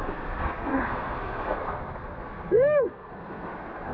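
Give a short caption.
Wind buffeting the microphone over rushing water while foiling on a board.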